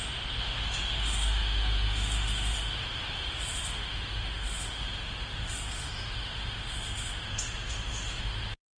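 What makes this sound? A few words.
cardinal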